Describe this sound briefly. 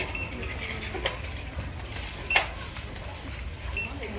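Barcode scanner giving short high beeps as DVDs are scanned, four in all, amid clacks of plastic DVD cases being handled.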